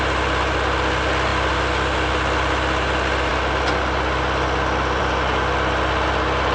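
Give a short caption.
Mahindra 4540 compact tractor's four-cylinder diesel engine idling steadily.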